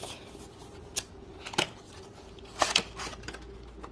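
Product packaging being handled and opened by hand: a brief rustle, then a few sharp clicks and snaps, the loudest about three seconds in.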